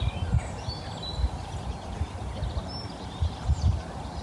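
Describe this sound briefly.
Small birds chirping faintly.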